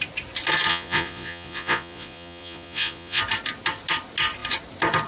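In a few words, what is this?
bird toy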